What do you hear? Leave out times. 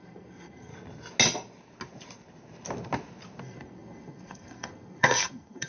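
Metal forks and spoons clinking and scraping against white ceramic soup bowls and plates while eating, in irregular sharp clinks with a few louder ones scattered through.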